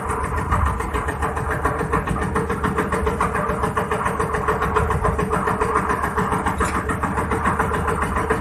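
A small boat's engine running steadily at an even speed, with a fast regular pulse.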